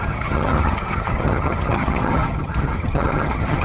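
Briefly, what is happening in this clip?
Mountain bike descending a rooty dirt trail: tyres rolling over dirt and roots.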